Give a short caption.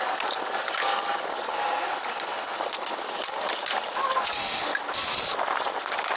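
Socket ratchet clicking in short runs as bolts are worked loose, with a few short whirring bursts from a cordless ratchet spinning bolts out.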